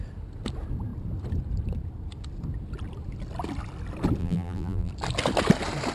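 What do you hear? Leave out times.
Wind on the microphone and water lapping at the side of a small boat, with scattered short knocks and clicks.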